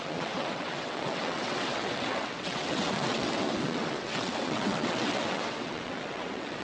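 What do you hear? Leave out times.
Small surf breaking and washing up a sandy beach.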